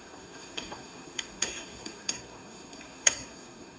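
A metal ladle clinking lightly against a ceramic mixing bowl while cake batter is scooped out: a few faint, scattered knocks, the sharpest about three seconds in.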